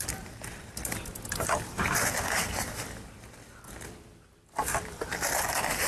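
Cooking salt being crushed before dissolving: irregular gritty scraping and crunching strokes in several bursts, with a brief silent break about two-thirds of the way through.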